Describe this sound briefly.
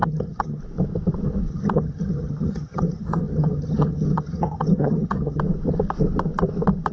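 Water splashing and lapping against a moving stand-up paddleboard, a constant irregular patter of small splashes, with wind rumbling on the microphone.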